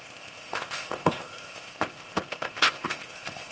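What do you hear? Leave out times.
Steady high-pitched trill of crickets.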